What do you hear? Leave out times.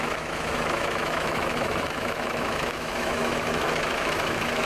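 Helicopter hovering close overhead, its turbine and rotor making a loud, steady noise, with a low hum running through it for much of the time.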